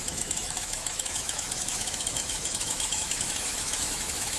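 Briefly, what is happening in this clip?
A motor vehicle moving along a flooded road: steady engine and street noise with water sloshing.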